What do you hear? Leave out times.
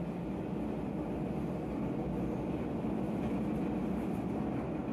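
Athens metro train running through the tunnel, heard from inside the carriage: a steady deep rumble with faint clicking from the wheels on the rails.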